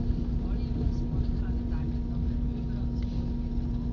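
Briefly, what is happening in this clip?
Passenger train running, heard from inside the carriage: a steady rumble with a constant low hum.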